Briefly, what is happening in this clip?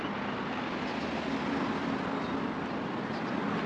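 Steady street traffic noise.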